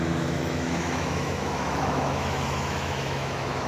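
A vehicle engine running with a steady low hum that fades slowly over the last couple of seconds.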